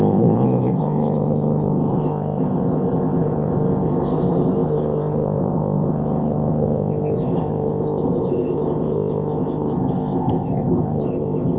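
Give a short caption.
A steady low hum with many even overtones, like an engine running at idle, its pitch wavering slightly.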